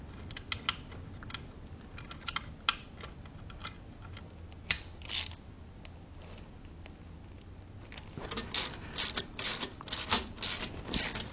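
Ratcheting hand driver clicking as the bolts holding the skid-plate mounting bracket are turned in: scattered single ticks at first, then a quick run of ratchet clicks from about eight seconds in.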